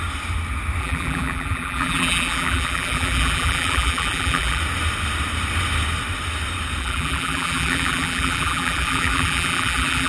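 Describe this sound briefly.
Steady rush of wind over the microphone of a speedwing pilot in flight, with most of its weight in a low rumble and small swells in strength.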